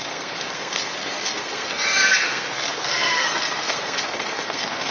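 A crow calling twice, about two and three seconds in, harsh caws with the second falling in pitch, over the steady patter of many runners' footsteps on the road.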